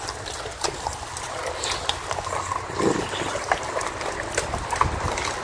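Puppy chewing a raw turkey carcass, crunching on bone in quick, irregular clicks and cracks.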